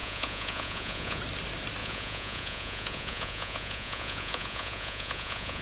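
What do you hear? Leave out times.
Heavy rain falling steadily, with scattered sharp drop ticks.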